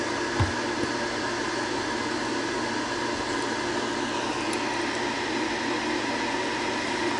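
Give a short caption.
A steady machine hum with an even hiss, of the kind a running fan makes.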